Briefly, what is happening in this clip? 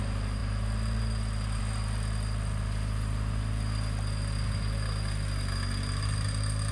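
Off-road 4x4 vehicle's engine running steadily at an even, low pitch with no revving.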